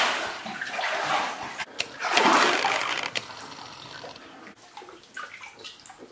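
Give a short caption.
Wading strides sloshing through shallow standing water in a flooded mine tunnel.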